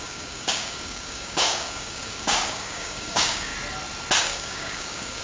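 Five sharp knocks in an even rhythm, a little under a second apart, each with a short ringing tail.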